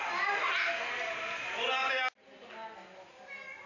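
Several voices talking over one another, indistinct chatter of a group in a room, which cuts off abruptly about two seconds in and gives way to quieter, fainter background voices.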